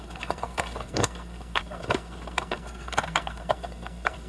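Small screws being driven by hand with a screwdriver into the plastic back of a BMW gauge cluster: irregular light clicks and ticks of the screwdriver tip, screws and plastic, over a faint steady hum.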